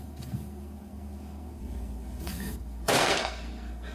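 A single loud gunshot about three seconds in, sharp onset with a short fading tail.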